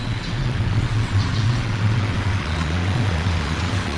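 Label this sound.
vehicle engine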